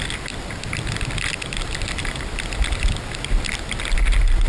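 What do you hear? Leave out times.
Skis sliding and scraping over packed snow, heard through a helmet-mounted GoPro.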